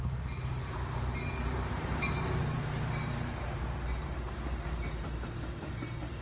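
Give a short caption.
Metra commuter train passing close by.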